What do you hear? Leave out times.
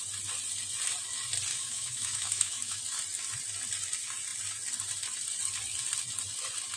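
Marinated meat sizzling on an electric tabletop grill, a steady crackling hiss.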